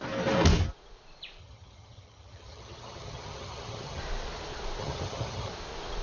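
A brief loud whoosh, then a steady outdoor rush of wind and flowing river water that rises about two and a half seconds in and holds.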